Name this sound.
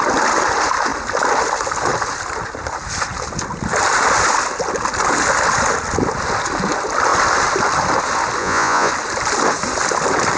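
water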